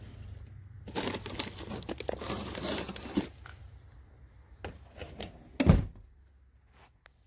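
Plastic and foil-wrapped packages crinkling and rustling as items are rummaged through in an open chest freezer, over a low hum. Then a few knocks and a heavy thud about five and a half seconds in.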